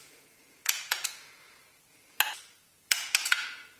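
Click-type torque wrench tightening the chain-well bolts on a Porsche M96 cylinder head to spec: a series of sharp metallic clicks as the wrench ratchets and clicks over. There are several in quick succession about a second in and again around three seconds in.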